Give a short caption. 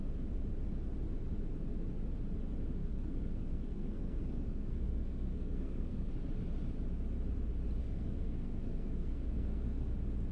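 Steady low rumble of an idling car, unchanging throughout.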